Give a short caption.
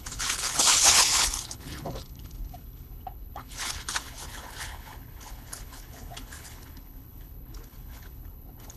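Trading-card box and foil packs being torn open and handled.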